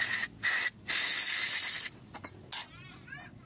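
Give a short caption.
Aerosol cleaner sprayed in hissing bursts onto a throttle body.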